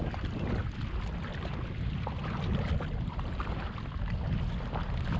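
Wind buffeting the microphone as a low rumble, with small waves lapping and splashing against a rocky shoreline in irregular little ticks.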